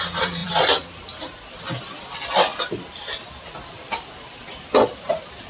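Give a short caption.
Cardboard trading-card hobby box being opened and its foil-wrapped packs pulled out and stacked: irregular rustling, scraping and light taps.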